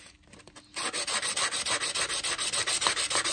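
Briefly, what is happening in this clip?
A metal ring made from a fork is rubbed back and forth on a sheet of sandpaper in quick, even strokes, sanding its side flat. There are two runs of sanding.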